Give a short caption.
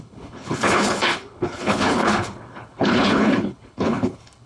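Craft supplies being handled on a tabletop.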